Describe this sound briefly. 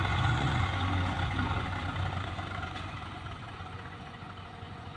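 JCB 3DX backhoe loader's diesel engine running, revving up in several surges as the backhoe digs and swings loads of soil. A few sharp knocks sound over it.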